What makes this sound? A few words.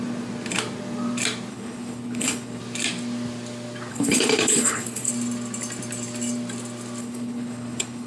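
ceiling fan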